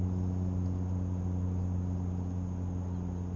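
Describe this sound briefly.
A low, steady engine hum rich in overtones.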